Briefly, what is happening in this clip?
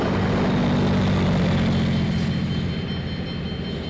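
Loaded BNSF grain train of covered hopper cars rolling past close by: a loud, steady rumble of wheels and cars.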